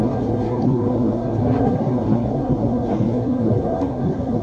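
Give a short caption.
Inside a running Bombardier Incentro tram: a steady rumble of the wheels on the rails.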